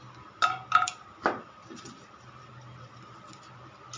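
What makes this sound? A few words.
pressure cooker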